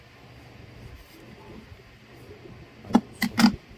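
Folding aluminium-alloy phone stand with plastic hinges handled in the hand: faint room noise, then three sharp clicks and knocks of its parts near the end.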